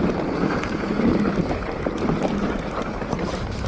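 Mountain bike rolling over rocky, gravelly singletrack, the tyres crunching and the bike rattling, with scattered sharp knocks as it hits rocks. Wind noise on the microphone.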